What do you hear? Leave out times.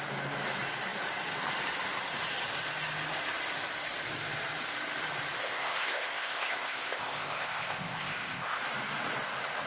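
Model train running on the layout's metal track: a steady rumble of wheels and motor.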